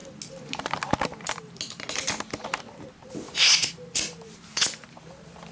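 Compressed-air blow gun being fitted to the workshop compressor's air line: a run of sharp clicks from the fittings, then several short bursts of air hiss, the loudest a little past halfway.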